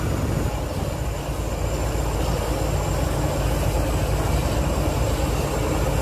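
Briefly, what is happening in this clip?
Crawler rice combine harvester with a Hino diesel engine running steadily under load while cutting rice, with a thin, steady high whine above the engine noise.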